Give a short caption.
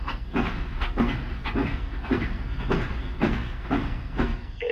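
Battery-powered toy steam locomotive running on plastic track.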